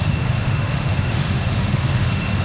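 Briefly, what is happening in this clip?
Outdoor ambience: a steady low rumble under a thin, steady high whine.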